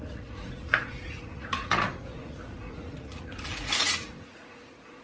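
Kitchen knife cutting a kiwi in half on a wooden cutting board: a few sharp knocks of the blade on the board, then a short clatter about four seconds in as the knife is laid down on the board.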